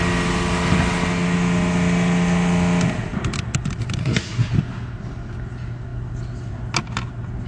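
A steady mechanical hum inside a car cabin, with a clear pitch, cuts off suddenly about two and a half seconds in and leaves a fainter low hum. A few light clicks follow as the plastic cabin-filter housing cover is handled.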